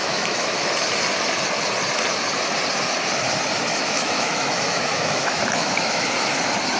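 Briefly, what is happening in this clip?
Fast-flowing river rushing over rocks and rapids: a steady wash of water noise, with a few faint clicks.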